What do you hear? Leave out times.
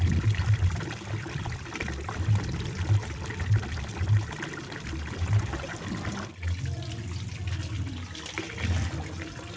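Tap water pouring steadily into a large plastic tub, with irregular splashing and sloshing as laundry is rinsed and wrung by hand in a basin of water.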